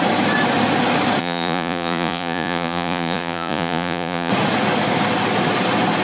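Diesel engine of a tractor-trailer freight truck running steadily at low speed, with a single click a little over two seconds in.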